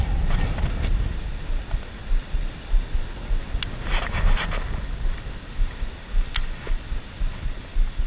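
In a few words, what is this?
microphone noise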